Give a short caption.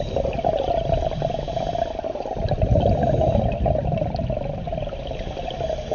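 Muffled underwater sound through a camera housing.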